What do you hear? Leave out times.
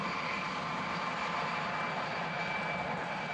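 Airbus A319-111's twin CFM56-5B turbofans spooling up as the airliner starts its takeoff roll.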